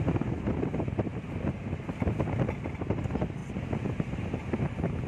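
Car interior while driving: a steady road rumble with many irregular knocks and rattles.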